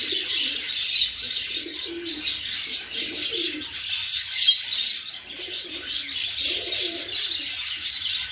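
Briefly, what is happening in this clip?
A group of budgerigars chirping and chattering without pause, a dense high twittering. Lower calls come in short spells now and then.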